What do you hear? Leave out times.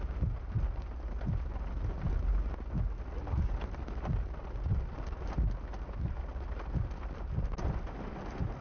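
Heavy thunderstorm rain pelting down, with drops striking close to the microphone as many irregular low thuds over a steady low rumble.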